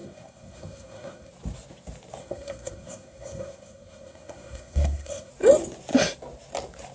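Bluetick Coonhound puppies scuffling and play-wrestling on a quilt: soft rustling and pawing, a low thump about four and a half seconds in, and a brief puppy vocalization shortly after.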